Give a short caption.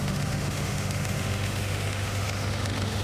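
Curtiss P-40 fighter's V-12 piston engine running at low power as it taxis past, a steady low propeller drone.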